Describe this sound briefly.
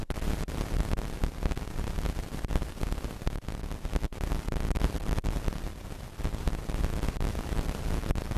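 Loud arena crowd noise, cheering and shouting blurred into a dense, distorted wash with no clear voices.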